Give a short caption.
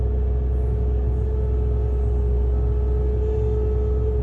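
Earth-moving machine's engine running steadily under load, heard from the operator's cab: a loud, deep rumble with a constant high whine over it.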